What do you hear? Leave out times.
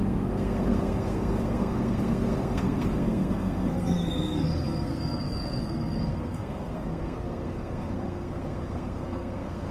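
Diesel bus engine and drivetrain heard from inside the passenger saloon, its note rising and falling in pitch as the bus works.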